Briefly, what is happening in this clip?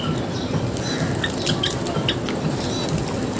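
White Java sparrow bathing in a shallow plastic bowl of water, splashing and fluttering its wings, with scattered short bird chirps and small clicks.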